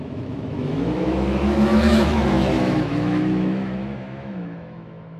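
Drag racing car accelerating hard past the listener: the engine note climbs and grows louder, is loudest about two seconds in, then drops in pitch and fades as the car moves away.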